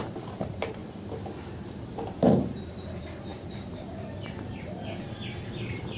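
A sneaker scuffing and tapping on a concrete floor as a kitten tumbles it, with one loud knock about two seconds in as the shoe drops back upright. After that a bird chirps in the background in a quick run of short calls, about three a second.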